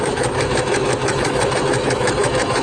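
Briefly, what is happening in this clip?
Electric home sewing machine sewing a zigzag stitch.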